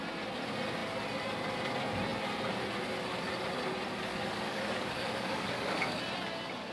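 Large Caterpillar forklift's diesel engine running steadily at close range.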